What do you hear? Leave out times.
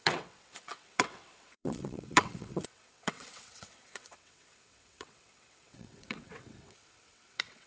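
Basketball bouncing on an asphalt driveway.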